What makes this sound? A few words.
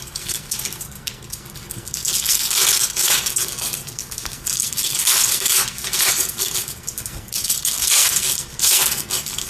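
card pack wrapper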